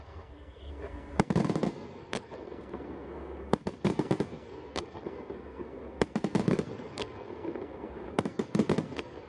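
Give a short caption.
A 150-shot, 30 mm fireworks cake firing in quick succession: a long string of sharp launch thumps and aerial bursts.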